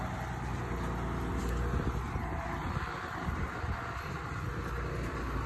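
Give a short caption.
Heavy diesel construction machinery running.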